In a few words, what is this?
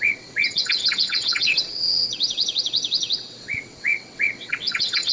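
songbird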